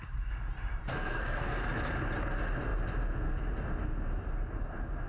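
A sudden loud bang about a second in, then a few seconds of loud rattling and rumbling noise, as a football strikes the goal netting near the microphone.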